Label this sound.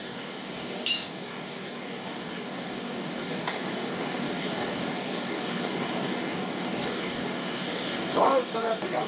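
lathe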